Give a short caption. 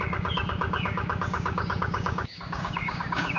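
Yanmar hand tractor's single-cylinder diesel engine running with a fast, even chug.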